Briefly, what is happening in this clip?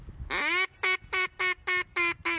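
Duck quacking.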